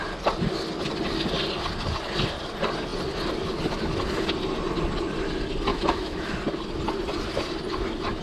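Mountain bike riding over a rough trail: steady tyre noise with irregular rattles and knocks from the bike.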